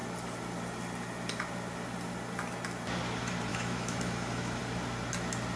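A few faint light clicks and taps of small screws and the portable DAC/amp's case being handled during reassembly, over a steady low electrical hum that gets a little louder about two and a half seconds in.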